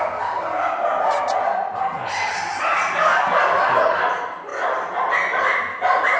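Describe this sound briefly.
Many dogs barking and yelping over one another without a break.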